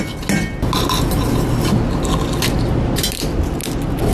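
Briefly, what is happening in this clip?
Sharp clinks of glass and metal as a glass tea jar and a glass teapot with a stainless-steel infuser are handled.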